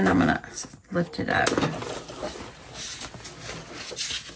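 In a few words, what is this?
sewing machine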